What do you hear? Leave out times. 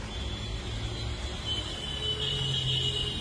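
Street traffic noise: a steady low rumble.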